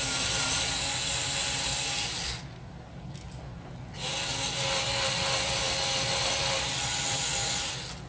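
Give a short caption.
Small power drill running with a small bit, drilling out a stripped screw in a laptop's plastic bottom case.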